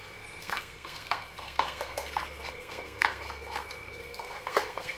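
Scattered sharp crackles and pops, several a second and uneven, from cooking oil heating in a nonstick kadhai on a gas stove, nearly hot enough for frying. A faint steady high tone runs underneath.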